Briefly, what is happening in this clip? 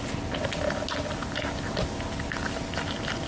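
Long-coat Chihuahua eating dry kibble from a raised bowl: irregular small crunches and crisp clicks of chewing, with kibble rattling against the bowl.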